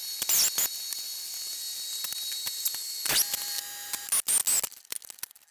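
Scattered clicks and knocks of gloved hands and tools handling parts in a car's engine bay as the battery is taken out, over a steady high hiss that stops about four and a half seconds in.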